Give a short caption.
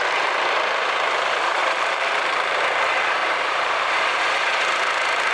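Police Eurocopter EC135 helicopter flying low and close, its rotor and twin turbine engines making a loud, steady rush and whine.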